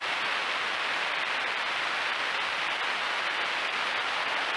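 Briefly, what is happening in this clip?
Steady hiss of a trail camera's microphone self-noise.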